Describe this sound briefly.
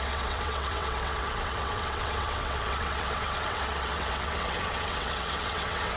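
Crawler bulldozer's diesel engine running steadily under load as the blade pushes wet soil.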